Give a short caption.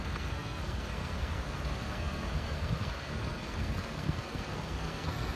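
Steady road traffic noise from cars and vans passing on the road, a continuous low rumble.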